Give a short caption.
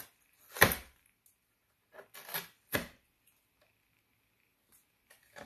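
Cat gnawing and tearing the shredded rim of a corrugated cardboard box with its teeth: four bouts of crunching and ripping, each ending in a louder rip.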